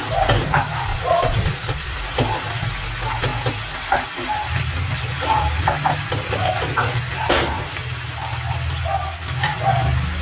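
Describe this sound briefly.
Wooden spoon scraping and tapping in a nonstick frying pan while canned tuna sautéed with garlic and onion sizzles.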